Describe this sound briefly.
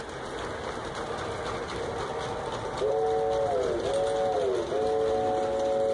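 LGB G-scale model trains running on their track, with a steady running noise, while a locomotive's sound unit blows a multi-note train whistle.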